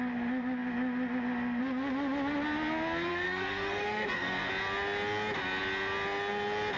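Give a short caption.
BMW S1000RR inline-four superbike engine in a Fiat 500 hillclimb prototype, heard from inside the cockpit, running at high revs under hard acceleration. The pitch drops and rises in quick clusters as the car shifts gears and slows for bends.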